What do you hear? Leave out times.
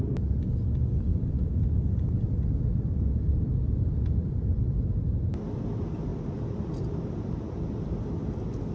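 Steady low rumble of jet airliner cabin noise heard at a window seat, in several short clips cut together.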